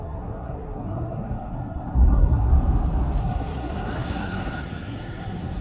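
A steady low rumble that swells suddenly and heavily about two seconds in, then goes on with a hissing wash above it.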